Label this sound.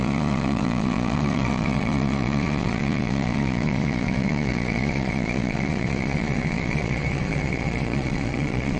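diesel locomotive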